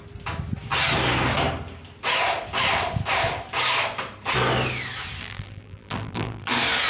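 Corded electric drill driving screws into a door lockset's mounting plate, run in several short trigger bursts. Some bursts wind down with a falling whine as the trigger is let go.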